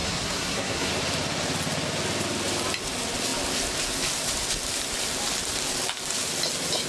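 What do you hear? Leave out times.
Fried rice being stir-fried in a wok: a steady sizzle.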